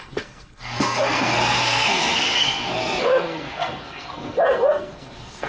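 A dog barking a few times, the loudest barks a little before and about four and a half seconds in. Earlier, a power tool runs for about two seconds after a few knocks.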